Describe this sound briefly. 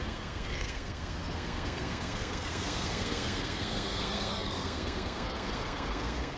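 Steady city road traffic: cars and trucks running in the lanes alongside a bicycle lane.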